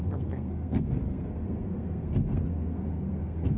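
Daihatsu Terios driving at speed on a toll road: steady low engine and tyre rumble, with a few faint ticks.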